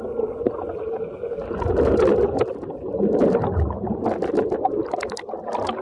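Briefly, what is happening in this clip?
Underwater sound heard through a submerged camera: muffled water noise with a steady low hum and scattered sharp clicks and splashes.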